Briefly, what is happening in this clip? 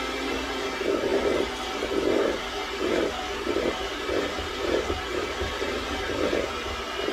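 Electric mixer starting abruptly and running steadily while it mixes shortbread cookie dough. Its sound swells and dips as the beaters work through the mix.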